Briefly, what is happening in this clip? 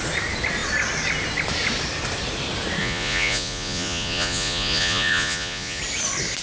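Wild birds chirping and singing, with many short calls and trills throughout.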